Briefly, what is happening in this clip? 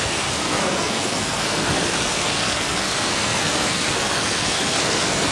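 Heavy rain pouring down in a steady, dense hiss that begins abruptly and holds without change.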